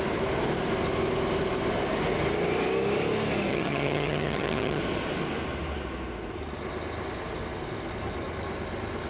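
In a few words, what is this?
diesel engine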